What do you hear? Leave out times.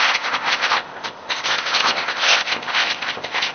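Aluminum foil crinkling and crackling as it is crimped tight around the rim of an aluminum pan, in bursts with brief pauses.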